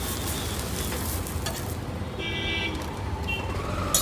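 Oil sizzling on a flat iron griddle with parathas frying, the hiss thinning a couple of seconds in. Twice in the middle a short horn-like tone sounds, and just past four seconds a brief loud clatter is the loudest sound.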